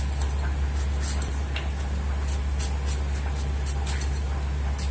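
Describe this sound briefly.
Raw green mango being peeled on the curved iron blade of a boti: repeated short scraping strokes as the blade shaves off strips of skin, over a steady low hum.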